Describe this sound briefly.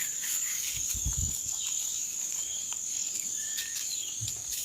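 Young bonnet macaque biting and chewing an apple: faint soft crunches and clicks with a few dull bumps, over a steady high insect drone.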